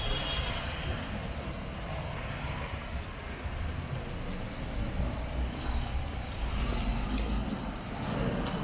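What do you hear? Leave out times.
City street traffic.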